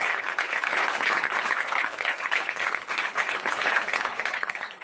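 Audience applauding, many hands clapping together; the applause cuts off suddenly near the end.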